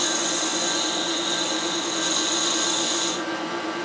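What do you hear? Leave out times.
Wood lathe running with a steady whine while a hand turning tool scrapes and cuts the spinning softwood blank.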